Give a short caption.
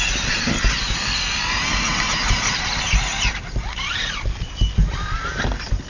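Electric RC truck's motor and gear drive whining as it climbs a dirt slope, the pitch rising and falling with the throttle.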